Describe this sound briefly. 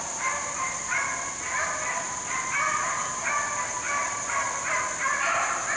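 A pack of beagles baying on a rabbit trail, several hounds giving tongue in quick overlapping calls.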